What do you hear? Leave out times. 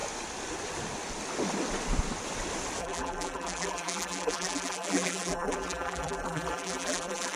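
Shallow creek water running and rippling over rocks: a steady rush.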